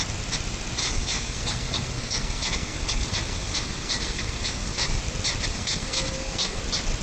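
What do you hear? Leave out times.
Hedgehogs huffing and snorting: a faint, rapid, irregular run of short puffs, the sound of hedgehog courtship.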